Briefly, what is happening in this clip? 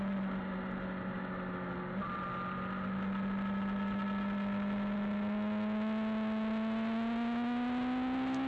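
Suzuki GSX-R750 SRAD's inline-four engine running hard at high revs, heard on board the bike.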